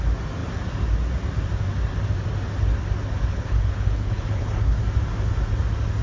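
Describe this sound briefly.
Steady low rumble of a vehicle's engine and tyres, heard from inside the cabin while driving on a snow-covered road.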